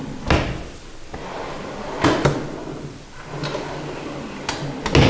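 Plywood shop-cabinet drawers sliding open and shut. Each stops with a knock: one about half a second in, another a little past two seconds, and the loudest near the end.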